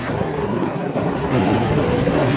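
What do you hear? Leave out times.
Storm waves surging and breaking on the beach, with strong wind buffeting the microphone.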